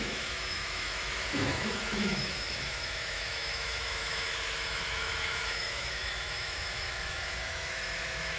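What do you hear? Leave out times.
Electric pet hair clippers running with a steady high hum while shearing a cat's coat.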